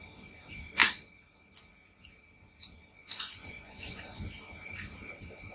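Metal spatulas scraping and tapping on a sheet of frozen Oreo ice cream and the steel cold plate of a rolled-ice-cream pan. A string of sharp metallic clicks and short scrapes, with the sharpest click about half a second in and a quick cluster a little past halfway.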